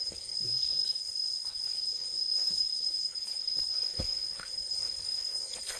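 Crickets trilling steadily in a high, continuous tone, with a few scattered sharp knocks.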